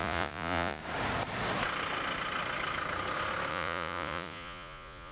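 Street traffic noise with vehicle engines running, easing off about four seconds in.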